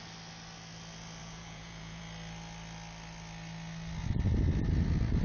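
Small battery-powered desk fan running with a steady low motor hum; about three and a half seconds in, a loud irregular rumble starts as the fan's airflow buffets the microphone.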